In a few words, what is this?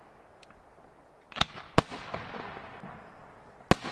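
fireworks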